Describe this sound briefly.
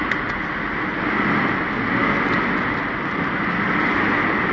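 Pillow-type flow-wrapping machine for nursing pads running: a steady mechanical din.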